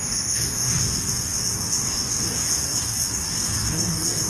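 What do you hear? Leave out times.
Steady high-pitched chirring of crickets.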